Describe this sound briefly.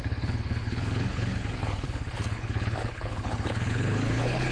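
Honda FourTrax 300 ATV's single-cylinder engine running while riding, its pitch rising and falling with the throttle.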